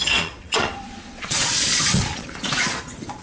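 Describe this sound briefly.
Dish-washing sounds: dishes, a pan and the dishwasher's wire racks clattering and knocking in a string of separate hits.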